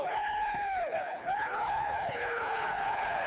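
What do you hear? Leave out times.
A group of footballers shouting, cheering and laughing together, many voices overlapping.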